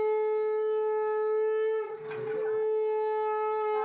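Conch shell (shankha) blown in long steady blasts as the Bhai Phonta forehead mark is given. The note breaks briefly about two seconds in for a breath, then sounds again.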